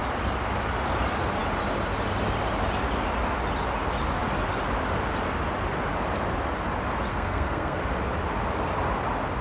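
Steady rush of flowing river water, an even noise without swells or breaks.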